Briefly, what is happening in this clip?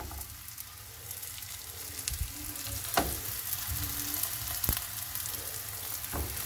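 Folded parcels of taco dough sizzling as they fry in hot oil in a frying pan: a steady hiss broken by a few sharp clicks.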